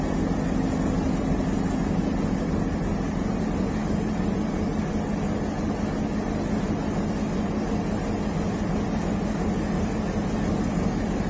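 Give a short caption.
Bangladesh Railway diesel locomotive 6016 running under power as it hauls the train out, a steady engine hum.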